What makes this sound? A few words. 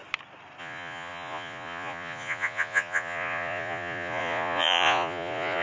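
engine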